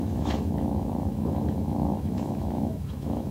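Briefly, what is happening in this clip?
Kitten purring steadily and contentedly while it dozes, a continuous rapid low pulsing.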